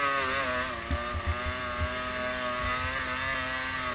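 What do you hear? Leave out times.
Motocross dirt bike engine revving up and down over and over as it is ridden hard round the track, heard close up from the bike itself with wind rush.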